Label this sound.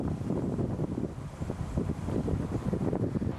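wind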